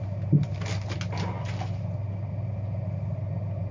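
Trading cards being handled by hand, sliding against each other with faint rustles, and one soft thump about half a second in, over a steady low electrical hum.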